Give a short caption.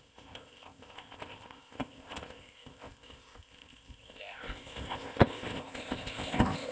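Mountain bike rolling down a steep rock bed: irregular knocks and rattles of tyres and frame over rock.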